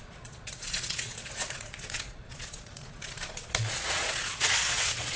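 Foil trading-card pack wrappers from 2017 Topps Chrome crinkling and crackling as the packs are handled and opened. The crinkling grows louder and denser about three and a half seconds in.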